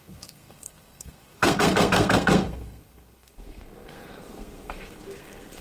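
A wooden spoon knocked rapidly against the rim of a non-stick frying pan: a quick run of about eight sharp knocks lasting about a second. After it comes a faint steady background hiss.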